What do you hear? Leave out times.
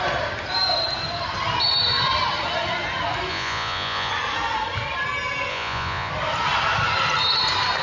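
Volleyball game sounds in a large, echoing gym: the ball bouncing on the hardwood floor and being struck, with players' and spectators' voices calling out.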